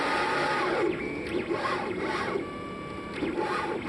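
Stepper motors of a Rostock delta-robot 3D printer driving its carriages through quick moves. They make a whine of steady tones that jump in pitch from one move to the next, louder in the first second, with short chirps as the moves change.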